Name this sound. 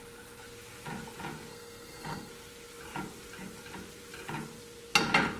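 frying pan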